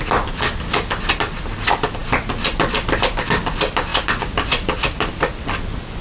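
Tarot cards being handled and shuffled: a run of light, irregular clicks and taps, several a second.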